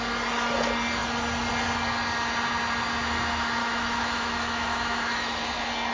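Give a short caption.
Electric heat gun running steadily, its fan blowing hot air onto the truck's metal and old vinyl decals to soften the adhesive so they can be peeled off.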